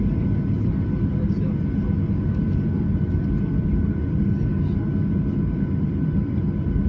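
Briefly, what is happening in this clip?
Cabin noise inside a Boeing 737-700 taxiing on the ground: the steady low rumble of its CFM56-7 jet engines at taxi power.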